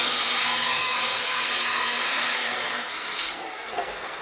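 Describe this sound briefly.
Power saw cutting through metal stock.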